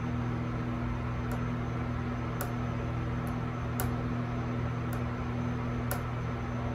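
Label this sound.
tool tapping pins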